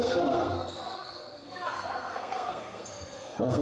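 A commentator's voice over a live basketball game, breaking off about a second in and picking up again near the end. In the quieter gap a basketball is dribbled on the hard court.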